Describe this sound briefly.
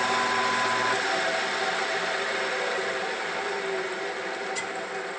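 Metal lathe running with a parting blade cutting through the aluminium shell of a car air-conditioning receiver dryer: a steady machine whine with a hum.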